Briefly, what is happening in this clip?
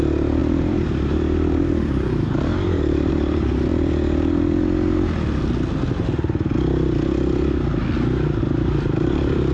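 A 2022 Gas Gas EX250F's 250 cc four-stroke single-cylinder engine running under load while the dirt bike is ridden along a trail, the revs holding fairly steady with small rises and falls.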